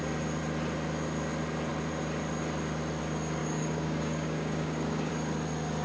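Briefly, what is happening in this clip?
Old excavator's diesel engine running steadily, with a thin high whine above it.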